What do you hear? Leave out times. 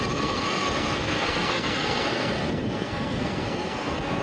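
Boeing 767-300ER's twin turbofan jet engines running at taxi power.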